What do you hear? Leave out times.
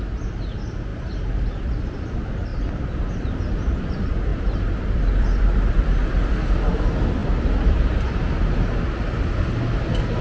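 Outdoor street ambience dominated by road traffic.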